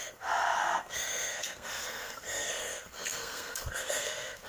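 A person breathing hard through the mouth, hissing air in and out in repeated drawn-out breaths against the burn of a very hot chili sambal, with a few small clicks in between.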